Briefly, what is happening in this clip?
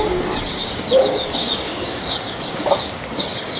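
Chicks peeping in a fast, continuous run of short high notes.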